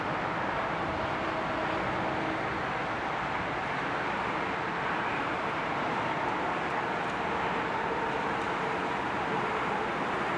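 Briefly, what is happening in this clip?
Boeing 747-8's four GEnx turbofan jet engines at takeoff thrust as the airliner lifts off and climbs away: a steady, continuous roar with a faint whine that slowly drops in pitch.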